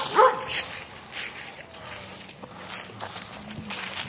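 A dog whines briefly at the start, followed by quieter footsteps through grass and dry fallen leaves.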